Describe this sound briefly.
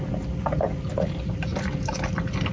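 A dog eating a piece of toasted, buttered pancake off a carpet: faint chewing and mouth smacking, heard as a loose string of soft clicks.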